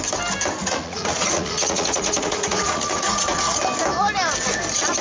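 Two metal spatulas rapidly chopping and scraping on a stainless-steel cold pan: a fast clatter of sharp taps as ice-cream mixture is chopped while it freezes. Voices chatter in the background.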